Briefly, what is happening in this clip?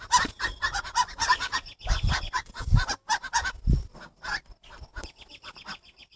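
White domestic ducks quacking in quick runs of short calls.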